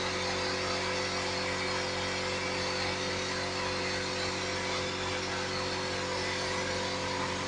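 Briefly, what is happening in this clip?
Steady machine hum: a motor or fan running without change, several steady tones over a whirring background.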